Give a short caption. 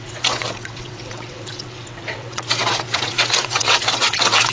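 Portuguese Podengo Medio puppy wading in shallow water in a plastic wading pool.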